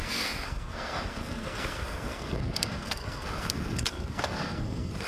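Wind rushing over the microphone of a moving bicycle rider, a steady low rumble, with a few sharp clicks around the middle.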